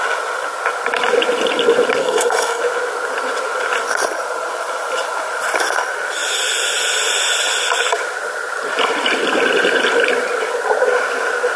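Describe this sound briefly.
A scuba diver breathing through a regulator, heard through the underwater camera housing.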